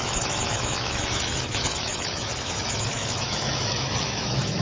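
Several old derby cars' engines running together, loud and rough.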